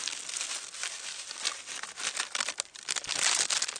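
Grain being shaken out of a crinkling feed bag and pattering onto dry leaves and needles. It is a dense crackle of small clicks that is loudest about three and a half seconds in.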